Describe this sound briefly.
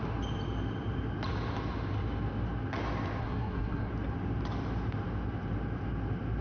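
Badminton racket striking shuttlecocks in a multi-shuttle feeding drill.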